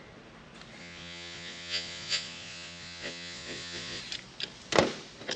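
Metal hard drive parts and screws being handled while the drive is taken apart: scattered light clicks and taps, a sharper clatter about four and a half seconds in, and louder metallic clinking near the end.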